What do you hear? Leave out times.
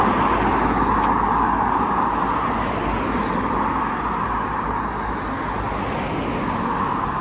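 Road traffic noise.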